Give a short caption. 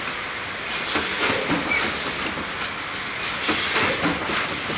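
Stand-up zipper-pouch packing machine running.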